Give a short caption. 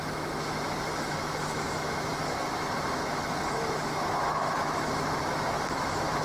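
Steady road traffic noise.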